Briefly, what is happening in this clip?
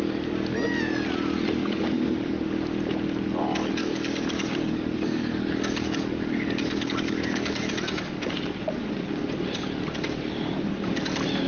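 Boat outboard motor running at a steady speed, with short bursts of hiss coming and going over it.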